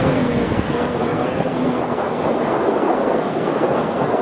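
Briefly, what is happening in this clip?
Outboard motor of a D-class inshore lifeboat, a 50 hp Mariner, running at speed, its pitch gliding slightly, over the rush of wash and wind on the microphone.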